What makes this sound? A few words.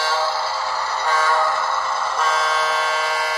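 model train horn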